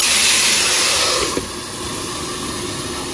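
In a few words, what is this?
frying pan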